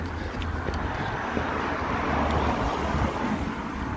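Wind buffeting a phone's microphone while running, a steady low rumble with a rush of noise that swells and fades about one and a half to three seconds in.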